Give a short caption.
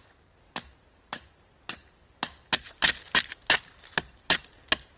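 About sixteen sharp chopping strokes of a blade biting into a resin-soaked pine stump to cut out fatwood.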